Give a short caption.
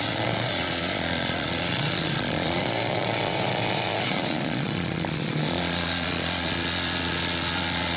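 Trail motorcycle engines revving up and down again and again, buzzy and high-pitched, as a bike stuck in loose dirt and mud is forced forward with the rear wheel spinning.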